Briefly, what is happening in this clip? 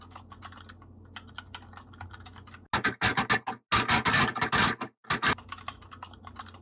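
Typing on a mechanical keyboard.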